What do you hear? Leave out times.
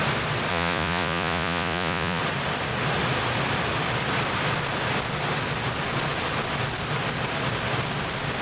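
Steady rushing noise inside an Airbus A320 cockpit in flight, the airflow and ventilation of the flight deck, with a steady low hum beneath it.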